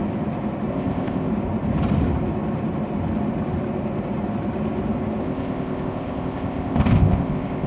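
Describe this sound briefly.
Steady engine and tyre noise heard from inside a moving car's cabin. A few short thumps come through.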